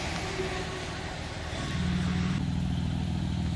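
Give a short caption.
Car engines as cars drive off one after another.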